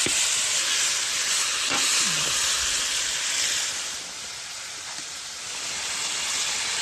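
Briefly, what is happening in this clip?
Rabbit and tomatoes frying in a black cauldron with a steady sizzle, stirred with a long wooden spatula.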